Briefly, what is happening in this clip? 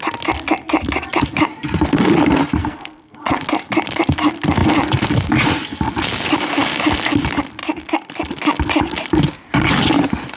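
Scissors cutting through a foam squishy toy, with many sharp snips of the blades and short noisy bursts as the foam is cut and pulled apart, broken by brief pauses.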